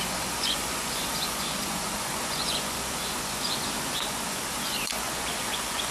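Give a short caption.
Small birds chirping: many short, high chirps scattered throughout, some falling in pitch, over faint steady background noise.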